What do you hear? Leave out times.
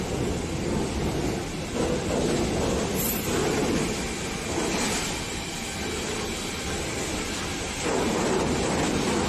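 Freight train of container and tank wagons passing close by at speed, its wheels running on the rails with a steady rumble.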